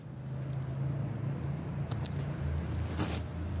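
Steady low engine hum of street traffic, growing louder, with a short rasping scrape a little after three seconds in.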